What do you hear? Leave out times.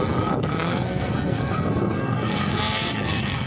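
Off-road 4x4's engine revving up and down as it crosses dirt mounds, its pitch rising and falling with the throttle.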